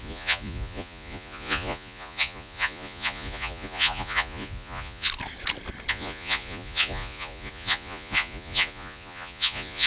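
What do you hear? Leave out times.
A person chewing a mouthful of grilled marinated chicken close to the microphone.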